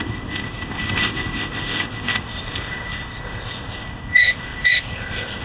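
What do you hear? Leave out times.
Handheld metal-detecting pinpointer beeping at one steady high pitch as it is probed through dug soil: a couple of short beeps, a quick run of beeps.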